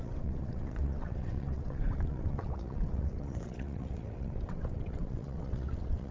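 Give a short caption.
Steady low rumble aboard a small river fishing boat, with scattered faint clicks and drips as a fine-mesh kachki net is hauled in by hand.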